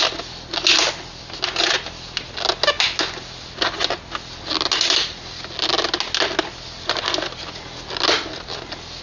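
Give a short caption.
Hand-turned oil filter cutter biting around the steel can of a used oil filter.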